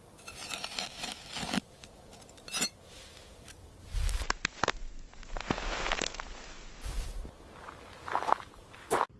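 Crunching, rustling and scraping of loose soil worked by hands and a metal wrench, with sharp clicks scattered through it. A low rumble sits under the middle stretch.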